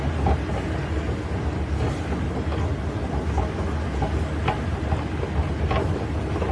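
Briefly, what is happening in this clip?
Steady low rumble of a running escalator and indoor mall background noise, with a few faint clicks.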